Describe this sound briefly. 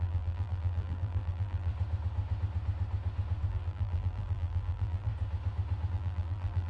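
Honda CGL 125's air-cooled single-cylinder four-stroke engine idling steadily with an even thumping beat, just after being started.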